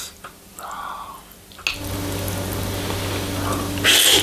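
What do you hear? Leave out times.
Chopsticks stirring thick black bean sauce into noodles in a bowl.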